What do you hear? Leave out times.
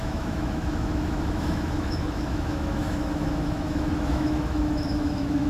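Optare Solo M920 midibus heard from inside while driving: a steady engine and drivetrain drone with a whine over road rumble.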